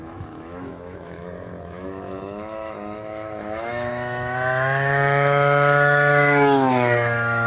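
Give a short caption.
Desert Aircraft DA-60 single-cylinder two-stroke gas engine on its stock muffler, swinging a 24x9 carbon propeller on an 87-inch Extra 300 RC aerobatic plane in flight, its revs rising and falling with the throttle.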